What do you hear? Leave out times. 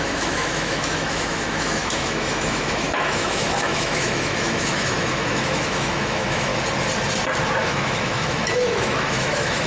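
Cookware clattering on a gas hob: a spoon and a whisk knocking and scraping against stainless steel saucepans while a tomato sauce is stirred and a béchamel whisked, in a handful of short clinks and knocks over a steady background hiss.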